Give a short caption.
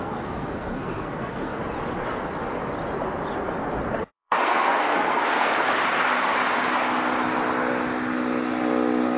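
Jet airliner engines.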